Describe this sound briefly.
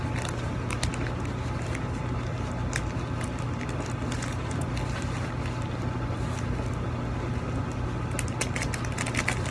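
Thin foil of a deflated Mylar balloon crinkling in irregular crackles as it is handled and unfolded, over a steady low hum.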